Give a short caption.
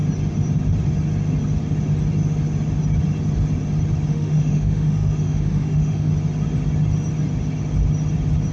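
Steady engine drone and road rumble heard inside the cab of a loaded semi truck cruising at about 47 mph on a snowy highway, with a constant low hum.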